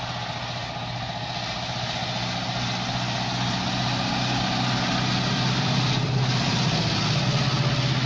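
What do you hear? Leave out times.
Zetor Forterra tractor's diesel engine heard loud from inside the cab while driving, its pitch rising slowly, with a couple of small steps as it picks up speed.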